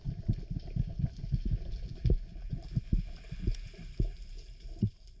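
Muffled underwater noise picked up through a camera's waterproof housing as a freediver swims along the seabed: irregular low thumps and rumbles of moving water over a faint steady hiss.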